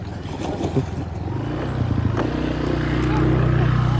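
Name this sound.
water splash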